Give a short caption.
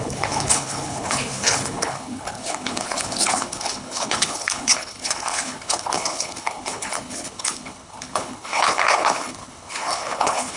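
Close-miked origami paper being folded and creased by hand: soft irregular rustles and crisp crinkles.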